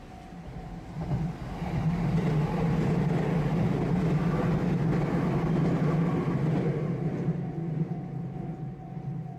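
A Tokaido Main Line electric train passes over a level crossing. Its rumble and wheel clatter swell from about half a second in, are loudest in the middle, and fade near the end. The crossing's warning bell rings steadily on one repeating tone and is drowned out while the train goes by.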